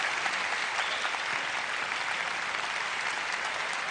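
Live audience applauding steadily: many hands clapping at once.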